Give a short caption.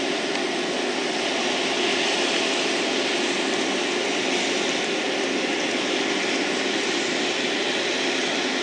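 Steady outdoor background hiss.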